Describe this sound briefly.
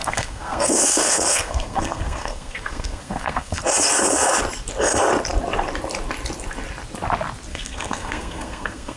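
Close-miked eating of jajangmyeon (black bean noodles).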